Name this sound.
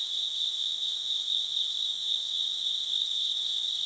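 insects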